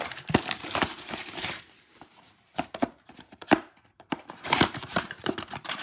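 Crinkling and tearing as a cardboard trading-card blaster box is unwrapped and torn open by hand: a dense crackle for about two seconds, two sharp clicks around the middle, then more crackling as the end flap is pulled open near the end.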